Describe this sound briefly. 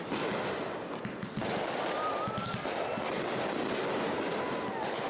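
Aerial firework shells bursting in quick succession with continuous crackling and popping.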